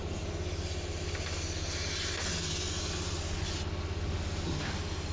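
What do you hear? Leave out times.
Pneumatic impact wrench working on the fuel tank strap bolts.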